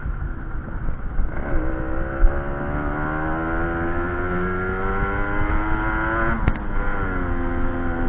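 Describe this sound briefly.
A 1992 Aprilia Classic 50 Custom moped's 50 cc two-stroke engine running on the move, its note falling and rising several times as the throttle is eased and opened.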